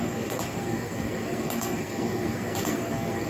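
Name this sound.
computer clicks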